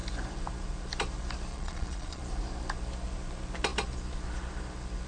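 Light clicks and taps of small plastic gears and gearbox housing parts being handled and fitted together, a handful of sharp clicks at irregular intervals over a steady low hum.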